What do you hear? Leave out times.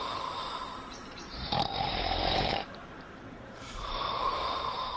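A person's loud, rasping, snore-like breathing.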